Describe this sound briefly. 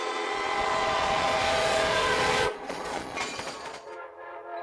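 Locomotive air horn sounding a long, steady multi-note chord over the rumble of a passing train.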